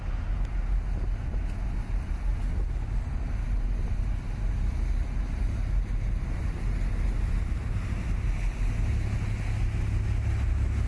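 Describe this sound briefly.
Wind buffeting the microphone over water rushing past and the steady low rumble of a small boat under way.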